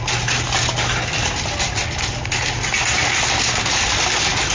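Metal shopping cart being pushed across a brick-pattern tile floor, its wheels and wire basket rattling steadily, growing louder and brighter about three seconds in.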